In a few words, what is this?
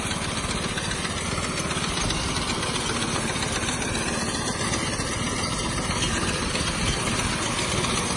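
rice reaper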